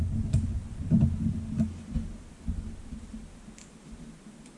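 Handling noise from a SIM card being fitted into a phone's small SIM tray by hand: low dull thumps over the first two seconds, then a few faint clicks.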